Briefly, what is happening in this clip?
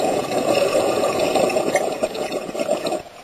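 Scuba diver breathing through a regulator underwater.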